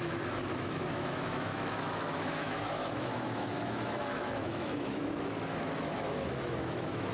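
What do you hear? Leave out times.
A field of dirt-track street stock race cars running at racing speed, many engine notes overlapping in a loud, steady din that rises and falls as cars go by.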